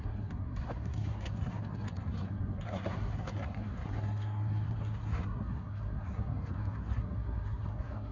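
A dog wading and swimming in river water, the water sloshing and splashing in small irregular splashes, thickest in the first half, over a steady low rumble.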